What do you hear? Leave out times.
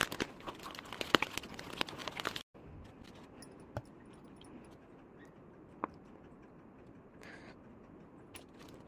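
Paper crumpled by hand into a tight ball.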